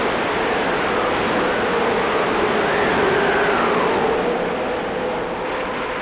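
Hurricane wind and water as a steady rushing noise, with a faint whistle that rises and falls about halfway through.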